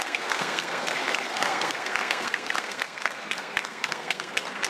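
Audience applauding, many hands clapping at once, thinning a little near the end.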